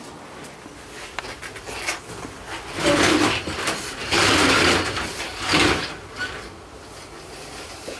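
Window roller shutter being hauled up by its pull strap in three pulls a little over a second apart, the middle one loudest.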